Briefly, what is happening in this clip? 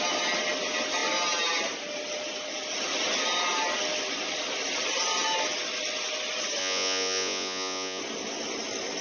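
A hand-held cut-off tool run in short bursts, its whine rising as it spins up and falling away as it winds down after each burst.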